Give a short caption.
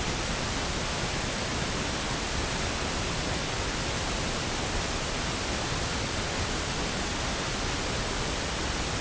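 Steady loud hiss of static, even and unchanging throughout, with no other sound.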